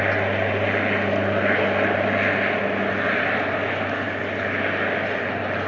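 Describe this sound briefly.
De Havilland Dash 8-400 turboprop airliner running on the runway, its propellers giving a loud, steady drone over a low hum.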